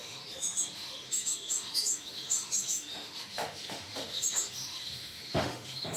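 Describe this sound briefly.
A flock of society finches, adults and young, chirping and twittering continuously in a flight cage, with many short high calls over a steady chatter.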